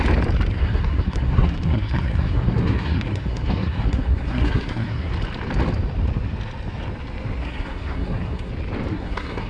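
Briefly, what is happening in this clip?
Wind buffeting the microphone over the rumble and rattle of a mountain bike riding fast down a rough dirt and rock trail, with a few sharp knocks from the bike over bumps.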